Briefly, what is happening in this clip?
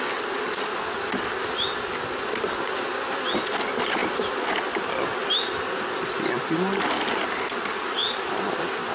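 Honey bees buzzing in a steady hum over an open hive. Scattered sharp wooden clicks and knocks come through it as the hive frames are handled.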